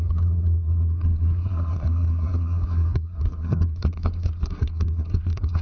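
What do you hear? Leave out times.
Steady low rumble of a ride on a two-wheeler: wind and motion noise on a camera mounted on the vehicle.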